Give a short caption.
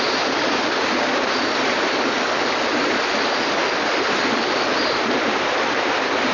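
Steady riverside ambience: an even rush of flowing river water under a continuous high insect drone, with faint scattered chirps now and then.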